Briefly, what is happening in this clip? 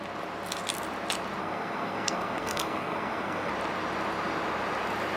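Zebra mantis shrimp shell being peeled apart by hand: scattered small sharp clicks and crackles as the shell plates snap and pull away from the raw meat, over a steady background hiss.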